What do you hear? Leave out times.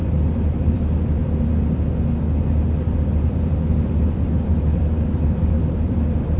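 Airbus airliner in flight: a steady, unchanging low engine drone with a constant hum over it.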